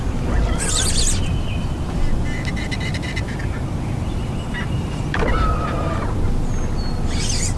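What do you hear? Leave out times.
Wind rumbling on the microphone, with scattered bird calls and clicks and rustles from a fishing rod and reel as a fish is hooked and fought.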